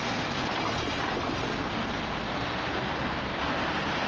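SGP/BBC electric cog-wheel railcars running along the rack track, with a couple of short sharp sounds about half a second in and wind on the microphone.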